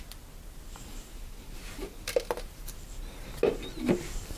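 Light clicks and knocks from small plastic and rubber parts being handled: a vacuum's valve capsule being worked to free its rubber valve. One sharp click about three and a half seconds in is the loudest sound, with a couple of softer knocks around it.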